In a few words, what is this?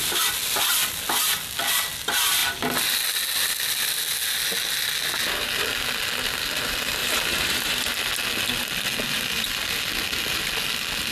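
griddle sizzle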